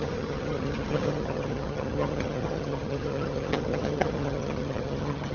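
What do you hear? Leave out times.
Jeep engine and drivetrain running at crawling speed, a steady buzzing whine that wavers slightly over a low rumble.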